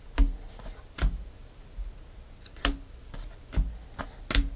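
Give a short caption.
2017 Panini Classics football cards being handled and sorted, giving about ten irregular sharp taps and flicks as cards are squared up and set down in stacks on a tabletop.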